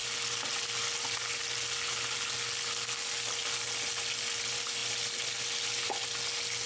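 Milkfish (bangus) pieces sizzling steadily as they deep-fry in hot oil in a wok, with a single light click about five and a half seconds in.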